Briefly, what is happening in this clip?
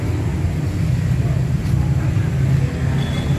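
Indistinct murmuring voices over a steady low rumble.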